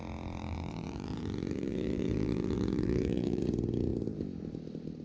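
Stinger 26cc two-stroke gas engine of a large RC model biplane on its landing approach. It runs steadily, swells louder as the plane comes near about two to three seconds in, then falls away after about four seconds.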